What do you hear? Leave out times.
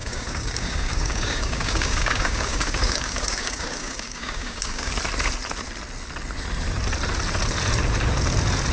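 Mountain bike descending rough technical dirt trail.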